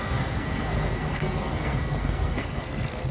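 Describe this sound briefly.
A train running, heard as a steady low rumble with scattered light clicks.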